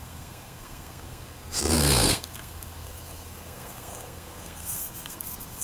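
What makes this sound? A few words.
sneeze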